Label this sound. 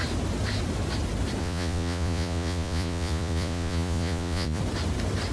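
brush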